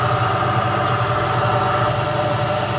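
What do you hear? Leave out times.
Steady hum of workshop machinery, with a few light clicks as metal oil-filter parts are handled.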